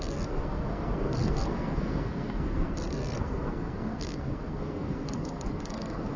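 Steady wash of surf and wind along a rocky sea shore, with short, light mechanical clicks scattered through it and a quick run of them about two-thirds of the way in.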